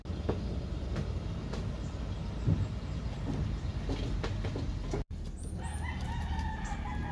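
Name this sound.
rooster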